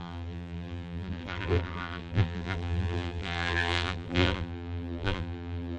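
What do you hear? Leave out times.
Plastic clicks and knocks from the Kia Sportage's cabin air filter housing behind the glovebox as it is opened and the filter handled.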